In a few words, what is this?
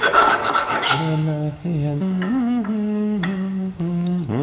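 file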